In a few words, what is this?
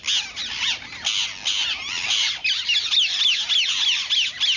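parakeet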